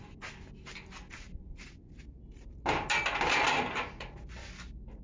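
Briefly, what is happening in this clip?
Steel-bar gate being handled: light knocks and clicks of the metal.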